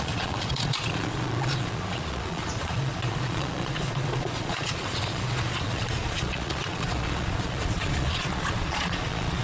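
Cardboard dongle box being opened and handled, with scattered light clicks, taps and rustles as the dongle is taken out, over a steady low hum.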